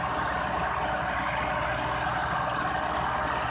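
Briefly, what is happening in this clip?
Massey Ferguson 375 diesel tractor engines running hard under load, pulling a heavy trolley and a chained tractor: a loud, steady engine drone with no let-up.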